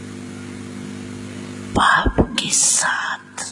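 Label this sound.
speech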